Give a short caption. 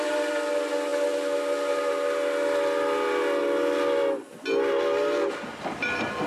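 Black River and Western 2-8-0 steam locomotive No. 60 blowing its chime steam whistle in the long, long, short, long pattern of a grade-crossing signal.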